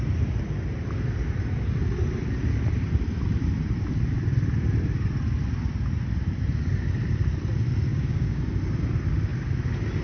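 Street traffic with motorbikes: a steady rumble of engines and road noise, with no single vehicle standing out.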